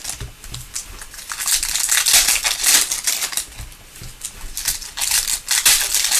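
Foil wrappers of trading-card packs crinkling and rustling in irregular bursts as hands tear them open and handle them.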